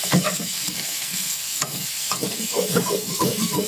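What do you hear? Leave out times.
Fermented fish pieces with sliced shallots and garlic sizzling in oil in a wok, with a steady hiss, while a metal spatula scrapes and stirs them against the pan in irregular strokes.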